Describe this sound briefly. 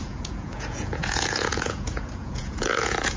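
Paper tear strip being pulled off a cardboard earbuds box.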